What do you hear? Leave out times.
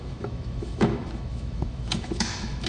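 A cover being fitted and pushed into place: a string of irregular sharp knocks and clicks.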